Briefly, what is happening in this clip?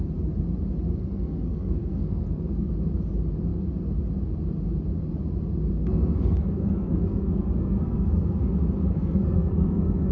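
Cabin noise of an Airbus A320-214 taxiing with its CFM56 jet engines at low thrust: a steady rumble.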